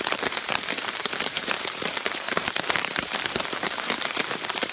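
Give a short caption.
Rain falling steadily, a dense patter of many small drop hits.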